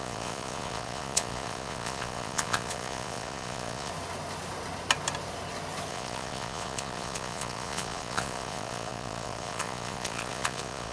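Scattered light metallic clicks, a second or more apart, as a long twisting wrench turns a red-hot Damascus steel bar clamped in a fixture, over a steady low hum.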